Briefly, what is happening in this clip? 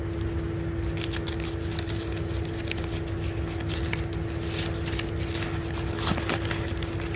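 Paper wrapping crinkling and rustling in short bursts as a parcel is unwrapped and a box opened, over a steady low hum with one constant tone.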